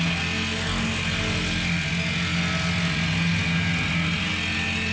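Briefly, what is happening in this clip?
Reciprocating saw (Sawzall) with a metal-cutting blade running steadily as it cuts through the steel lid of a 55-gallon drum along a line scored by a grinder.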